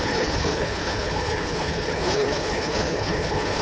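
A heavy marine diesel engine or generator running steadily on board a vessel: a continuous, even mechanical rumble.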